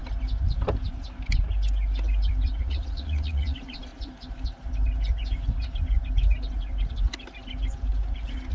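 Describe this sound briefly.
Small birds chirping in quick, repeated calls over a low, uneven rumble of wind on the microphone.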